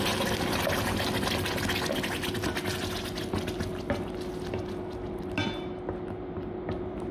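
Wet ground masala paste sizzling as it hits hot oil in a pan, a loud crackling sizzle that slowly dies down. About five seconds in there is a single metallic clink.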